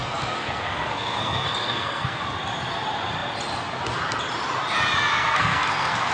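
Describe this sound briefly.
Volleyball rally in a large, echoing hall: a few sharp slaps of the ball being hit, over steady murmur and calls from players and spectators.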